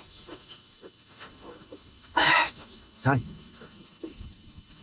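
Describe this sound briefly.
Steady, high-pitched chorus of insects.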